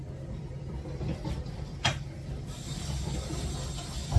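Dishwasher running with a steady low hum, with a sharp click about two seconds in, a hiss through the second half, and a dull thump near the end.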